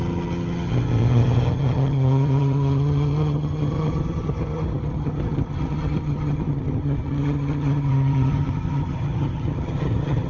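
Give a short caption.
Kawasaki ZX-14R's inline-four engine through a Yoshimura R77 exhaust, heard close to the silencer under way. The note climbs slowly in pitch several times and falls back between climbs, with a steady rush of wind and road noise underneath.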